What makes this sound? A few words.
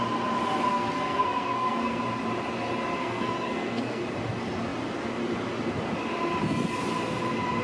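train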